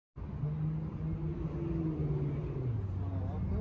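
A road vehicle's engine running with a steady low hum that drops in pitch about three seconds in. The sound cuts in after a moment of dead silence at the start.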